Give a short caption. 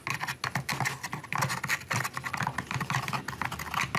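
A thin metal pick scraping and picking caked dried mud off a plastic desk telephone: a dense run of small scratches and ticks.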